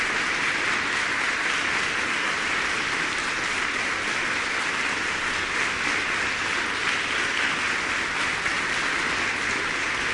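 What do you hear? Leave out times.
Audience applauding steadily in a concert hall after a performance.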